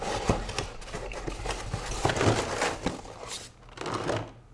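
Close-miked crinkling and rustling with many small clicks and crunches from pizza being handled and eaten, dying down near the end.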